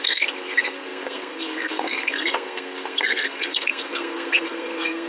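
Small birds chirping and twittering on and off, faint, with a few sharp clicks among them.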